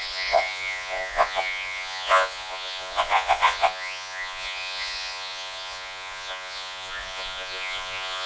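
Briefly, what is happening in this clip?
Chickens clucking.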